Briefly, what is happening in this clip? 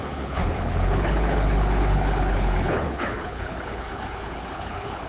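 Hay squeeze truck's engine revving up and easing off again and again as it works, with a high whine that rises and falls along with the revs.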